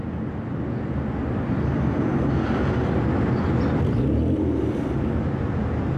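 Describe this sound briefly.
BMW F80 M3's twin-turbo 3.0-litre inline-six running through a Fi Exhaust valved catback and catless downpipes, with the exhaust valves closed.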